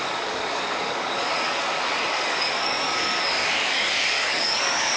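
Jet aircraft engines on a carrier flight deck: a steady rush with a thin high whine that climbs slightly, the rush swelling toward the end as a jet passes low over the deck.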